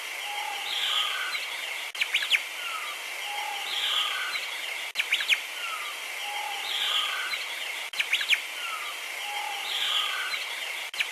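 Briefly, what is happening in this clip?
Looped recording of jungle birdsong: chirps and whistles over a steady high drone.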